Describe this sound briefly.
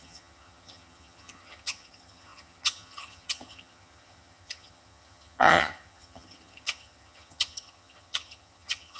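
Close-miked chewing of a mouthful of food, with many small sharp mouth clicks and smacks.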